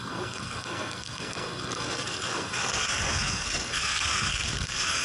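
Blizzard wind driving blowing snow: a steady hiss that swells into stronger gusts about two and a half seconds in, with gusty rumbles of wind on the microphone.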